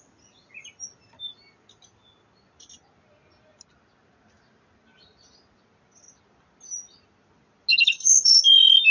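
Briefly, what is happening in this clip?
Brown-chested jungle flycatcher singing.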